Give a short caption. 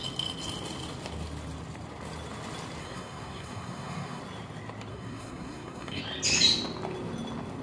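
Clear plastic bag of mixed parrot seeds and nuts crinkling as it is handled and tipped, with seeds rattling into a ceramic bowl.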